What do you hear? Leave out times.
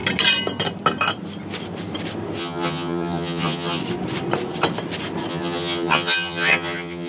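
Dry cloth rubbing over a steel grub hoe blade lying on a concrete floor, with a few sharp metallic clinks as the blade shifts.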